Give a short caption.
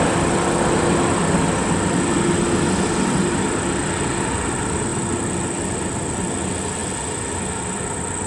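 Heavy diesel haul trucks passing on a gravel road.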